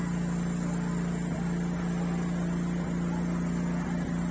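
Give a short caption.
An engine running steadily with a constant low hum and no change in speed.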